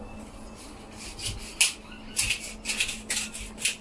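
Hand spice grinder being twisted over raw pork chops: a run of short gritty rasps, about three a second, starting a little before the middle.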